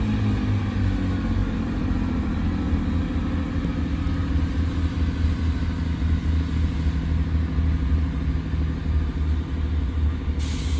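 Class 165 Networker Turbo diesel multiple unit pulling away from the station, its diesel engines running under power with a steady low drone.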